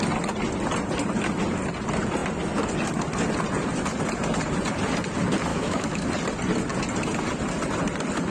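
Heavy hail pelting down: a loud, steady clatter of countless hailstones striking the ground and surfaces, with no let-up.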